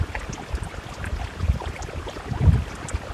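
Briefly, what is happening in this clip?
Steady rain with many small, sharp drop ticks.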